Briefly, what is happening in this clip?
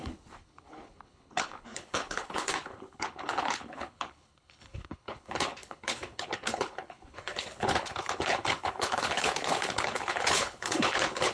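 Paper bag rustling and crinkling as a cat shifts about inside it, in irregular bursts with quiet gaps.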